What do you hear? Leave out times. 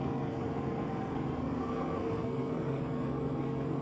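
Light helicopter in cruising flight, heard from inside the cabin: a loud, steady drone of engine and rotors with several constant tones.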